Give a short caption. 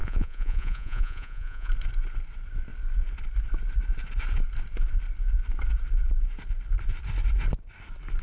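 Mountain bike descending a rocky forest trail at speed, with constant rattling and clattering from the bike over rocks and roots. A steady low rumble of wind and vibration on the microphone runs underneath.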